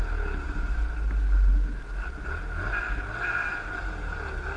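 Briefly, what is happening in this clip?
Snowmobile engine running under load in deep powder, its pitch rising and falling as the throttle is worked, over a steady high whine and a low rumble.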